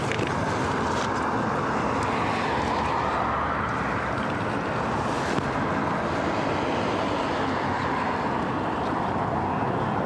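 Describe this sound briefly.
Steady outdoor road-traffic noise.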